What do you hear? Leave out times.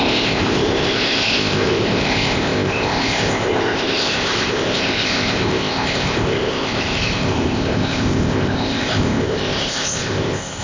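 A double-stack intermodal freight train of container well cars rolls past close by. It makes a loud, steady rumble of steel wheels on rail.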